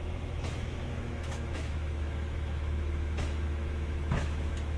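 Compost collection truck's engine idling steadily, with a few sharp clunks and clicks at intervals, the loudest near the end.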